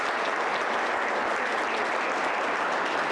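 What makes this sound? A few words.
applause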